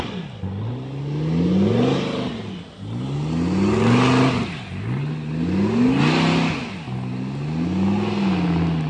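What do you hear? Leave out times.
Off-road SUV's engine revving hard under load.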